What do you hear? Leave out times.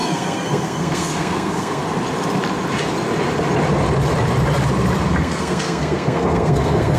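A Melbourne D1-class Siemens Combino tram rolls past close by on its rails.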